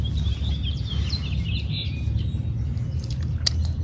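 Steady low outdoor background rumble, with a small bird chirping a quick run of high notes during the first two seconds and a single light click near the end.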